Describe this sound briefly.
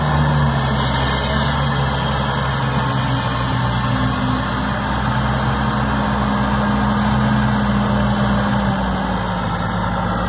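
Case MXM 120 tractor's diesel engine running as it pulls a slurry tanker and injector across grassland, the engine note shifting up and down in pitch a few times.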